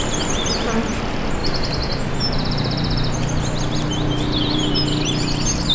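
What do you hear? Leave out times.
Small songbirds singing.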